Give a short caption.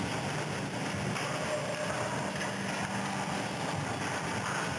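A steady, loud mechanical drone with an even hiss and a low hum, unchanging throughout.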